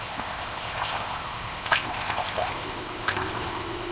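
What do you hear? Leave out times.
Steady wash of flowing creek water.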